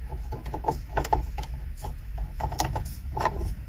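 A series of irregular small clicks and rattles from a BMW start-stop engine button and its trim ring as they are turned and pressed by hand, lining the button's tab up with the slot in the dashboard opening.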